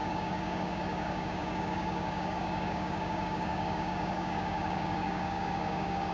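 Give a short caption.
Steady drone of running machinery in a ship's engine room, with a constant low hum and a higher whine that stay the same throughout.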